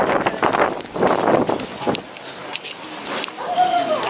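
Footsteps walking on wet pavement, a scuffing step about every half second for the first two seconds, then quieter with a few light clicks.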